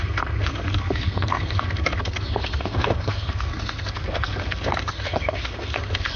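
A pug licking ice cream from a cone: quick, irregular wet lapping and smacking clicks, several a second, over a steady low hum.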